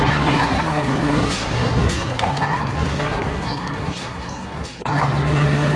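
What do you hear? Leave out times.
Sawmill lumber-handling chain conveyors running: a steady machine hum under frequent clattering and knocking of boards and chains.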